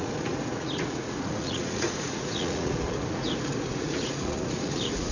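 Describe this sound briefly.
Chicken pieces sizzling steadily on the hot grates of a pellet grill.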